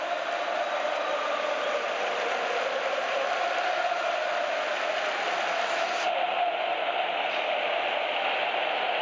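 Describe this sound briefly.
Large stadium crowd of football supporters singing a chant together, loud and steady without a break.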